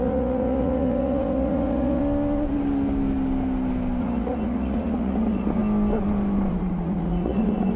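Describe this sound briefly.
Benelli 600i's inline-four engine through a loud aftermarket SC Project exhaust, under way. The revs climb steadily, dip sharply several times at shifts or throttle lifts, and climb again, with wind noise low underneath.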